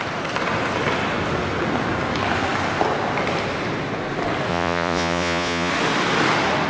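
Ice hockey skates carving and scraping across the rink ice: a steady hiss, with a few faint clacks of sticks on the puck.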